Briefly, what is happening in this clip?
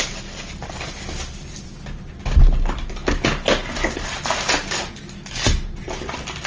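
Foil trading-card packs from a Panini Prizm box being handled and torn open by hand: irregular crinkling and tearing of the wrappers throughout.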